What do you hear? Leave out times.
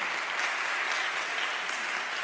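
Audience applauding steadily, slowly dying down.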